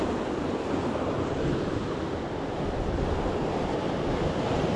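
Sea surf washing on the shore with wind buffeting the microphone: a steady rushing noise, swelling slightly near the end.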